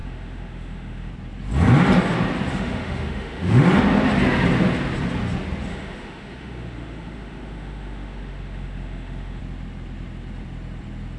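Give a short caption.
Supercharged 6.2-litre LT4 V8 of a 2023 Camaro ZL1 idling in park and revved in six quick blips, some in pairs, each rising sharply and falling back to idle.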